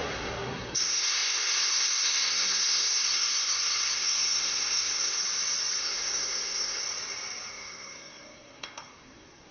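Compressed air hissing out of a double-bellows pneumatic air bag jack as it deflates and lets the car down. The hiss starts suddenly about half a second in, holds steady, then fades away over the last few seconds.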